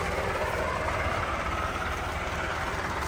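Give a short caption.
Massey Ferguson 385 tractor's four-cylinder diesel engine idling steadily.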